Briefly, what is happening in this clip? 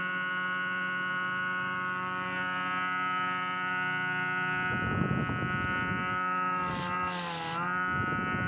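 AMR 500 Roots-type supercharger working as an aerator blower, belt-driven by a 1 HP three-phase induction motor on an inverter, running with a steady high whine made of several tones.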